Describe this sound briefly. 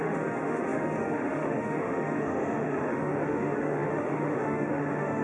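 Steady cabin noise inside an Airbus A320 in flight, heard from a window seat beside the engine.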